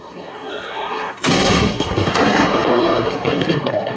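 A towed field howitzer fires a salute round about one and a half seconds in: one sharp, very loud boom followed by a long rolling echo that slowly dies away.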